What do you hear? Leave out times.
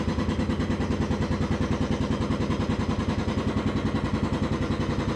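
A few knocks.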